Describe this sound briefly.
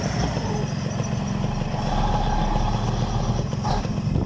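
Heavy truck's engine running steadily with a low rumble.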